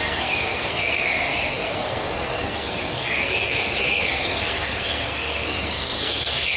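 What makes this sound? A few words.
birds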